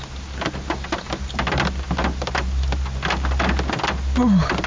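Rain pattering on a car's roof and windscreen, heard from inside the cabin as irregular taps over a low steady hum. A short falling voice sound comes about four and a half seconds in.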